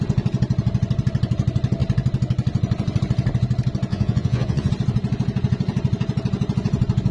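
Engine of a motorized outrigger banca running steadily under way, with a rapid, even pulse.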